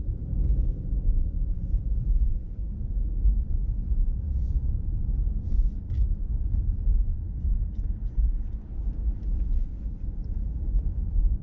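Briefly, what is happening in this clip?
Car driving along a city street: a steady low rumble of engine and road noise.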